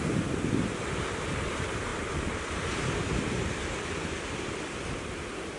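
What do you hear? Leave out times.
Ocean surf breaking and washing over rock ledges: a continuous rushing that swells and eases, with wind rumbling on the microphone.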